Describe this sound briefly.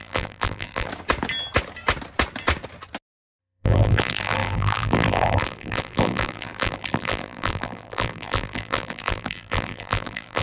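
M1862 Gatling gun, converted to .45 Long Colt, firing as its hand crank is turned.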